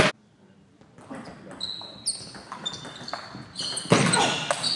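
Applause and crowd voices that cut off suddenly a fraction of a second in. Then a table tennis rally: the celluloid ball clicks off bats and table, and shoes squeak on the sports-hall floor, growing louder and busier from about four seconds in.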